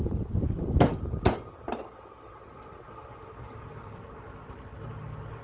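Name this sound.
metal knocks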